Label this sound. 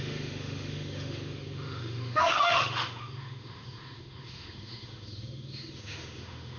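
turkey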